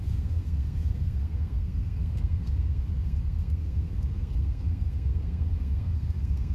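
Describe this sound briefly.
Steady low rumble of airliner cabin noise inside an Airbus A380 rolling along the runway, with a few faint clicks.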